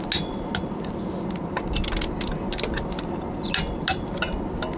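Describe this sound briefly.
Sharp metallic clicks and clinks, a handful spread irregularly, from a long-handled wrench working the lug nuts of an RV trailer wheel, over a steady low rumble.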